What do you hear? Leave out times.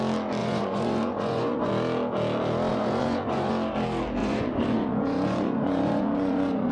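Car engines running at high revs, their pitch swinging up and down over and over as the throttle is worked, from cars drifting and making smoke.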